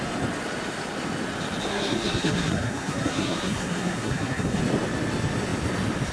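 Toyota Land Cruiser's engine and winch running under load as the bogged vehicle is winched through soft sand, with wind rumbling on the microphone.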